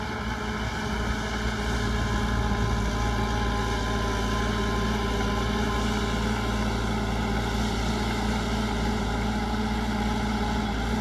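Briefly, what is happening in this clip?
Heavy earthmoving machine's diesel engine running steadily, with a strong low drone.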